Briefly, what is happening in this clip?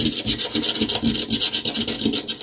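A coin scraping the coating off a paper scratch-off lottery ticket in quick, repeated short strokes.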